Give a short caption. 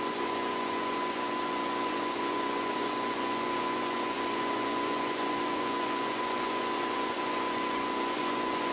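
Steady hiss with a constant high-pitched tone and a lower hum, unchanging throughout and with no other sound: background noise of the recording.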